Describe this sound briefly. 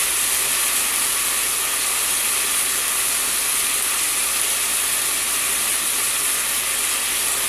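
Boneless chicken breasts frying in a pan, sizzling steadily in their oil and juices.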